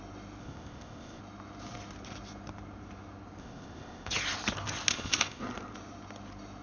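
A page of a paper instruction booklet being turned: a brief rustle and crackle of paper with a few sharp snaps about four and a half seconds in, over a faint steady low hum.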